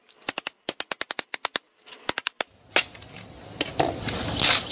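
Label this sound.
machete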